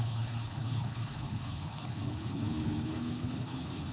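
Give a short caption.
A motor vehicle's engine running with a steady low hum.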